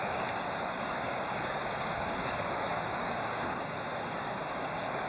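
Fast-flowing river rushing steadily through rapids, a continuous even wash of water noise.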